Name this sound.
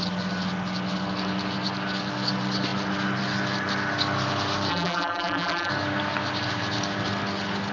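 hum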